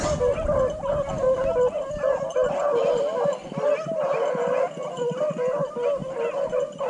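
A pack of beagles baying steadily while running a rabbit on its scent, several voices overlapping in a continuous chorus.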